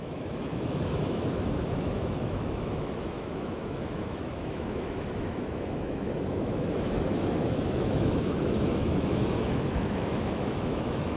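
Ocean surf breaking and washing against a rocky shoreline just below, a continuous rush of white water that swells twice as sets of waves come in.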